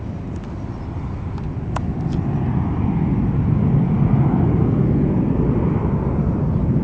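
Hawker Siddeley Nimrod's four Rolls-Royce Spey turbofans: a deep jet rumble as the aircraft flies past, growing louder from about two and a half seconds in and then holding steady.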